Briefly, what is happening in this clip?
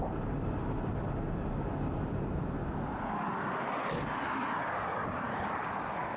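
Steady rush of road and wind noise from a car driving at highway speed.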